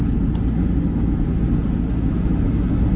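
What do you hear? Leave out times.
Steady roar of a Boeing 767-300's twin jet engines and rushing air, heard inside the cabin while the airliner climbs after takeoff, with a low steady hum running underneath.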